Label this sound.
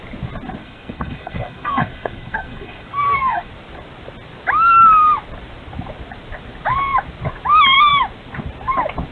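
cat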